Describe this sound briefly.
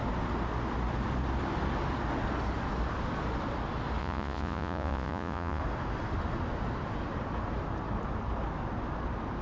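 Steady city street ambience, dominated by the even rush of road traffic with a low rumble.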